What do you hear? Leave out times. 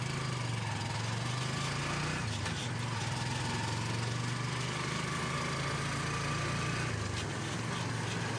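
A motorcycle running at road speed, with a steady low engine drone and wind rushing over the microphone.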